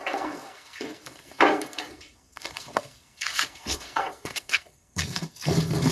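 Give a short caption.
A plastic jerrycan drawn up a hand-dug well on a rope, with irregular knocks, clunks and scrapes as it is hauled up and bumps the shaft and the wooden well cover.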